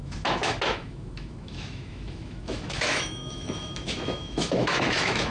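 A few sharp knocks about half a second in, then door thuds and rattling from about three seconds on, as a wooden office door is handled.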